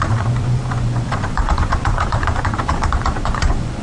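Computer keyboard being typed on: a quick, irregular run of key clicks as a short phrase is entered, over a faint low steady hum.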